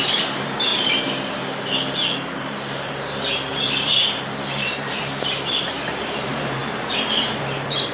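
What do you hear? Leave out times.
Many budgerigars chirping and chattering continuously in short, overlapping calls, over a steady low hum.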